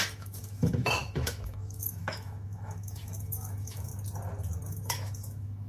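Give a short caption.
Kitchen utensils knocking and clinking against a bowl and containers while a yogurt-and-cucumber sauce is mixed. There are a few sharp knocks.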